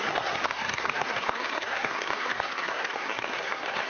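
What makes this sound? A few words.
applause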